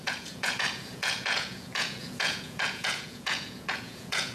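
Chalk tapping against a blackboard in quick, short strokes, about four or five sharp clicks a second, as a region of a diagram is hatched in.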